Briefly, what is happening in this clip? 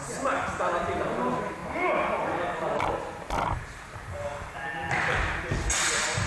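Irregular sharp clacks and clinks of steel training swords striking each other, mixed with thuds of feet on a sports-hall floor, all echoing in a large hall.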